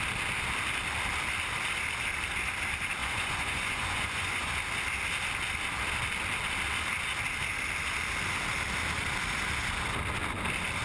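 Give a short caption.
Loud, steady rush of freefall wind buffeting a skydiver's helmet-mounted camera microphone, with a low rumble under a hissing band.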